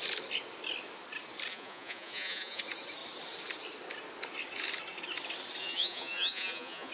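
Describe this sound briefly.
Long-tailed tit calling.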